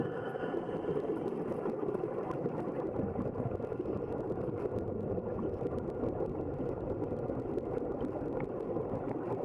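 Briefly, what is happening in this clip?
Steady, muffled rumble of water heard through an underwater camera housing.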